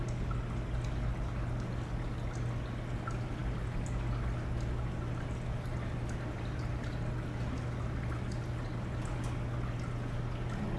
Recording of chambers street train stop during covid-19.
The station had only a few passengers waiting for the train.
There was a cavernous atmosphere with sounds echoing and rainwater running on the tracks.